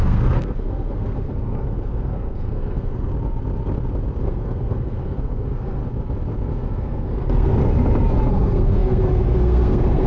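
Diesel engine of a Bobcat T650 compact track loader running steadily, heard from inside the cab as it drives. The sound drops abruptly about half a second in and comes back louder about seven and a half seconds in, with a wavering whine over it near the end.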